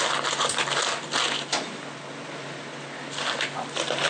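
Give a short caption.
Kitchen handling sounds: scattered clinks and clatters of dishes, a spoon and a steel pot, with some crinkling, over a faint steady low hum.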